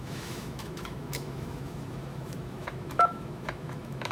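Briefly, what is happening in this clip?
Keypad buttons of a Polycom SoundStation 2 conference phone clicking as they are pressed. Two short two-tone dialing beeps sound.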